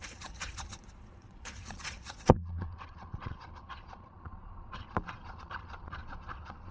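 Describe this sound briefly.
A herring gull's bill pecking and snapping at dried mealworms in a plastic pot: a quick, irregular run of clicks and taps.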